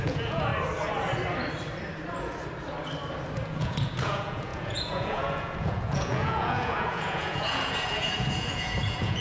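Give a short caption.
Players' voices and calls echoing in a large gymnasium, with running footfalls and sneaker squeaks on the hardwood court.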